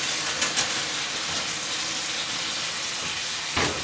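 Meat sizzling steadily in a hot frying pan, with a few light clinks of a baking tray going onto the oven rack and a heavy thump near the end as the oven door is shut.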